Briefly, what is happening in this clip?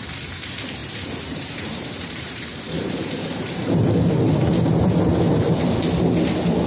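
Thunderstorm.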